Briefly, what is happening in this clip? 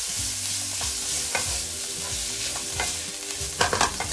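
Ground meat sizzling in hot oil in a nonstick frying pan as it browns, stirred and broken up with a wooden spatula. A steady frying hiss with scraping and the odd knock of the spatula on the pan.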